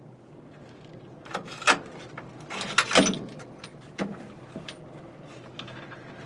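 Close handling noise of gear: an irregular series of sharp clicks, knocks and metallic clinks, loudest about one and a half and three seconds in, over a faint hiss.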